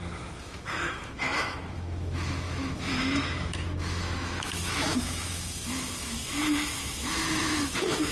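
A man breathing hard in irregular short breaths, with brief low moans. A few faint sharp clicks come near the middle.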